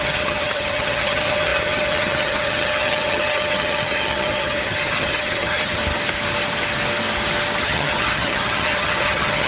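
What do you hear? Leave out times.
Caramba 7.0 wet/dry vacuum running steadily with a constant motor whine while dry-vacuuming a car floor mat.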